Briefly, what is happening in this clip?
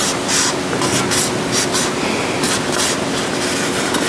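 A sheet of copy paper rustling, sliding and being creased by hand as it is folded, in many short crisp strokes.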